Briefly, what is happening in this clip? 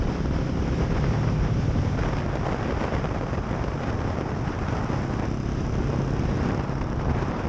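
Motorcycle riding along, its engine running steadily under a loud rush of wind noise on the microphone.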